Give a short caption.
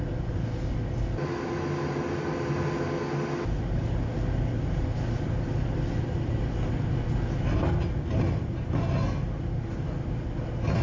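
Scattered knocks and scrapes as loose granular flux and peeled slag are cleared off a freshly run submerged arc weld on steel plate, over a steady workshop hum.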